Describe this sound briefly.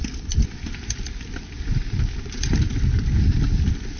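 Wind buffeting the microphone of a GoPro on a moving mountain bike, a gusty low rumble.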